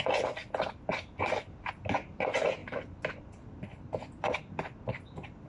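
Spoon stirring and scraping firm almond butter into honey and maple syrup in a bowl: a run of irregular scrapes and knocks.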